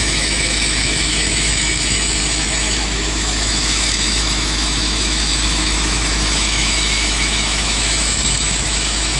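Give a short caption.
Electric angle grinders running steadily as they grind steel workpieces: a continuous hiss with a faint high whine over a low rumble.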